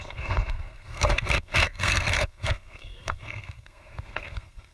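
Irregular knocks, clatter and scraping on a paddle boat, over a low rumble.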